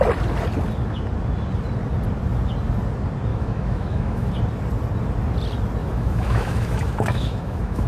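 Steady low wind noise on the microphone over shallow running water, with small splashes as hands grope among the rocks in the stream and one sharp slap about seven seconds in.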